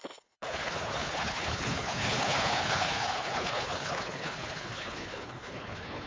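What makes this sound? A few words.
noise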